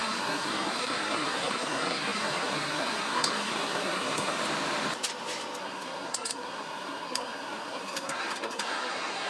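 Steady machine-shop hum and hiss, like a motor or fan running. About five seconds in it drops to a quieter hum, with a few light clicks as the metal lathe's controls are handled.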